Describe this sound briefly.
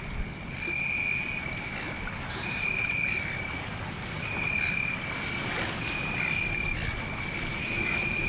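Night chorus of calling animals.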